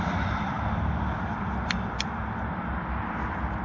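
Two pairs of quick small clicks, about two seconds in and again near the end, from the on/off switch of a solar spotlight being flipped, over a steady low background rumble.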